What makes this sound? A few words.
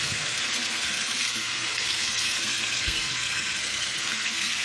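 faucet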